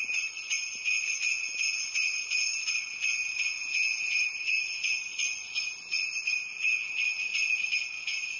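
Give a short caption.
Sleigh bells jingling continuously.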